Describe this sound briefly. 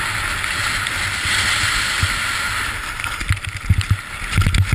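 Wind noise on the microphone and a snowboard sliding over snow.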